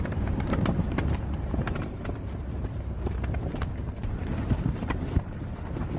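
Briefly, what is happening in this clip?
Storm wind buffeting a car rooftop tent, the fabric flapping and clattering rapidly, with wind hitting the microphone.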